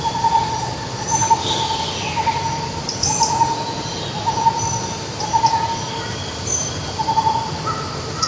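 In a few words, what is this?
bird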